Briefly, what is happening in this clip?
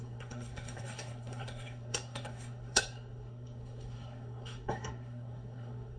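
Wagner Sidney cast iron waffle iron being handled on a gas stove grate, its hinged plates lifted open and set down again: a string of separate metal clanks and scrapes.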